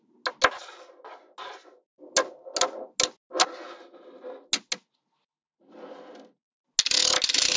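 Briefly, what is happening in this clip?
Small magnetic balls clicking as they snap onto one another, with rattling as clusters of balls are pushed and rolled into place.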